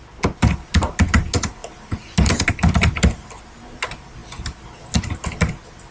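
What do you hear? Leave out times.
Typing on a computer keyboard: irregular clusters of key clicks.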